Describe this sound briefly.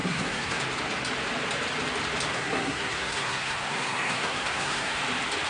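H0-scale (1:87) model passenger train running past: a steady rushing rattle of wheels on track with sharp clicks scattered through it and a low hum underneath.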